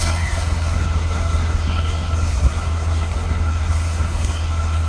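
Vehicle engine idling with a steady low rumble, heard from inside the stopped car.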